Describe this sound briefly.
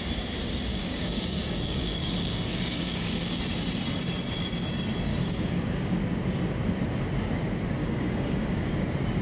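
EP07 electric locomotive's starting-resistor cooling blowers running with a loud, steady whirring hum.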